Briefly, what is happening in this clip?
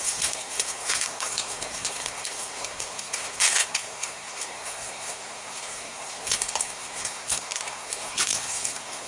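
Hands scooping moist seed-starting soil and pressing it into a thin black plastic seed-cell tray.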